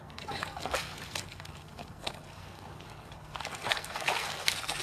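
Water splashing and sloshing as a hooked carp is drawn over a landing net at the lake's edge, then water pouring and dripping off the net as it is lifted out with the fish, louder near the end.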